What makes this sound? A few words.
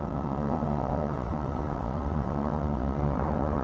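helicopter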